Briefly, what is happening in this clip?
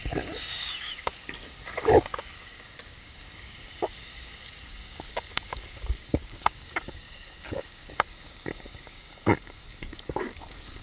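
Underwater sound picked up by a GoPro in its housing on a freedive.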